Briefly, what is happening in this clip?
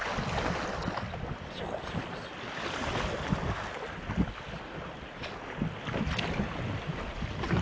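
Wind buffeting the microphone over the rush and slap of choppy sea water around a paddled sea kayak, with the splashes of paddle blades.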